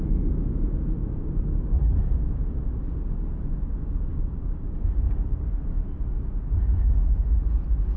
Floridsdorfer Hauptstraße, Wien, Austria - Trains on Floridsdorf bridge
Recording under Florisdorf bridge. Trains are passing by, little plane is flying.
Österreich